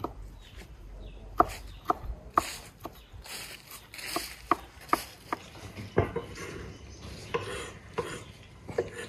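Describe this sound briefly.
Large kitchen knife chopping fresh herbs on a wooden cutting board.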